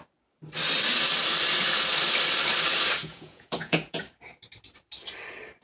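Bathroom sink faucet running full for about two and a half seconds, then turned off, followed by a few light knocks and clicks.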